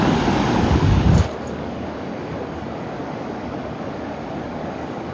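Handling and wind rumble on the microphone as the recorder is picked up, with a few clicks about a second in, where it cuts off sharply to a steady faint outdoor hiss.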